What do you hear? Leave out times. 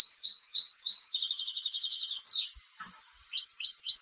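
A contest-trained European goldfinch singing: bursts of rapid, high twittering trills with dense buzzy stretches, in three phrases separated by short pauses.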